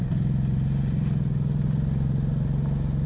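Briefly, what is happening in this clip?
A small engine running steadily, holding a constant low pitch.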